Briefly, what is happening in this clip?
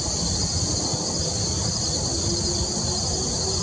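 Insects chirping in a loud, fast-pulsing high-pitched chorus over the low rumble of an approaching diesel freight train.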